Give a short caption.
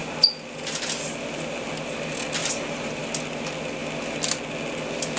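Steady low hum from the boat's idling engine.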